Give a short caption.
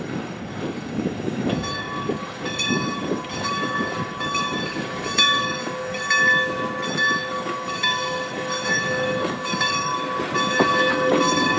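Baldwin 2-10-0 steam locomotive working slowly past with its train.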